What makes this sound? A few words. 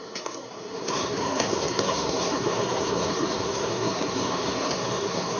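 simmering curry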